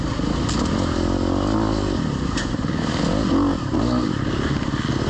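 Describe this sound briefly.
Off-road dirt bike engine revving up and down without a break as it is ridden hard over rough terrain.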